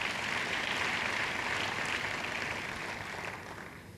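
Audience applauding lightly in a hall, dying away near the end.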